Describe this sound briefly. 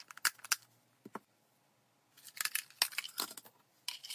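Dry hamster food mix of seeds, grains and freeze-dried pieces being spooned and poured into ceramic bowls: bursts of dry rattling and clinking with short pauses between.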